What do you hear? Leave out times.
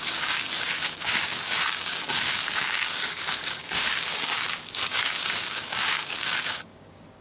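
A hand in a disposable plastic glove tossing sliced pork, onion and green onion in a thick chili-paste marinade in a stainless steel bowl.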